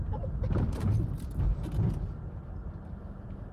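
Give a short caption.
Car running at low speed, heard from inside the cabin as a steady low engine and road hum.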